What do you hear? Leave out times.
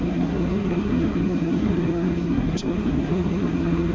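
Steady drone inside a car's cabin while the car sits stationary with its engine idling.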